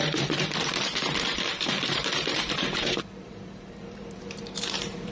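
Fried potato wedges shaken in a clear plastic tub with seasoning powder: a fast, dense rattle that stops abruptly about three seconds in, leaving a faint low hum.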